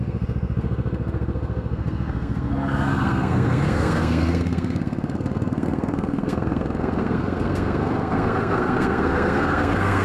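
Yamaha R15's single-cylinder engine running at a crawl, then revved hard from about three seconds in as the bike accelerates, its pitch climbing through the gears, with a second sport bike's engine pulling away alongside.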